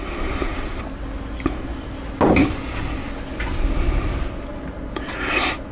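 A ceramic coffee mug is sipped from and then set down on a hard surface, a single sharp knock about two and a half seconds in, in an otherwise quiet room.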